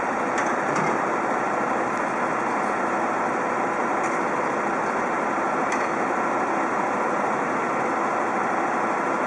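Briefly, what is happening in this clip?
MAN sewer-cleaning truck running steadily while its crew jets the sewer: a constant engine-and-machinery drone.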